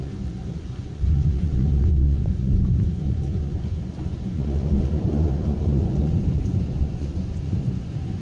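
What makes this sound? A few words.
thunder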